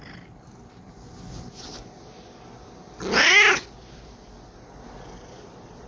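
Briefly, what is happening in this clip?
Bengal cat meowing repeatedly.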